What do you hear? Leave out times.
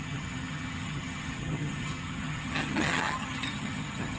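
Excavator-mounted Fractum 100 rock-breaking rig working a diabase boulder.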